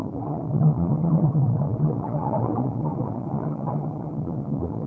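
Low, muffled underwater rumble with nothing in the higher range.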